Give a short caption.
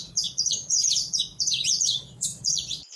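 Saffron finch singing.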